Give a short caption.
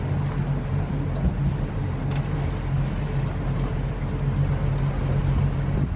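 Whale-watching boat's engine running with a steady low hum, with wind buffeting the microphone.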